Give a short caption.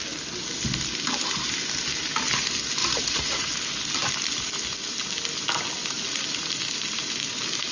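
Boiled potato chunks frying with chopped onion and garlic in a nonstick pan: steady sizzling, with scattered light knocks as they are stirred and turned.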